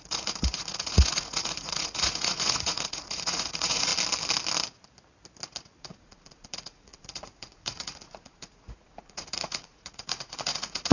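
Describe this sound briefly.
Ground fountain fireworks spraying sparks, a dense hiss and crackle in two long spells with a few sharp pops.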